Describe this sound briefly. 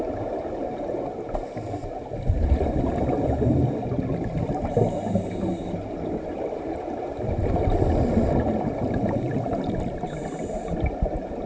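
Scuba breathing heard underwater: a short regulator hiss on each inhale.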